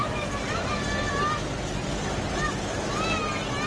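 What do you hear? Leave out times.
Engines of WWII military vehicles, a US Army six-wheel truck and a jeep, running at walking pace as they pass close by.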